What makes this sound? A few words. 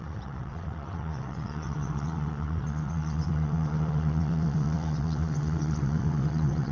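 engine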